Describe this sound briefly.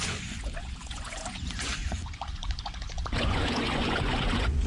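Water sloshing and trickling against a kayak hull as the boat moves, over a steady low rumble.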